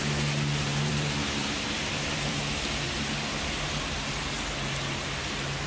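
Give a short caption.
Heavy tropical downpour.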